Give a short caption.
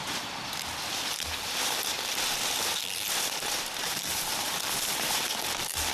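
Leafy green plants being pulled up and handled by hand: a steady rustle of leaves and stems, broken by many small sharp snaps and crackles.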